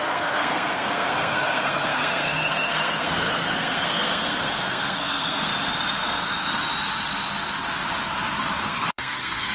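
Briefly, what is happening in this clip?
Dassault Mirage 2000's single SNECMA M53 turbofan starting up.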